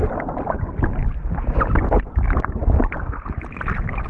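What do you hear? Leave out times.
Sea water sloshing and splashing around a waterproof camera as it goes under and comes back up.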